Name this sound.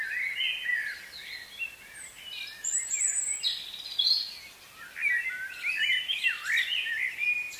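bird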